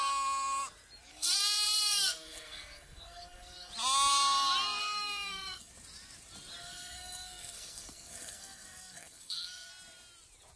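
Sheep bleating in a sheepfold: three loud bleats in the first half, then several fainter ones overlapping.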